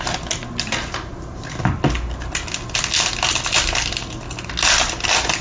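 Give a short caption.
Plastic cellophane wrappers of trading-card cello packs crinkling and tearing as the packs are ripped open and handled, in short irregular crackling bursts with brief pauses between.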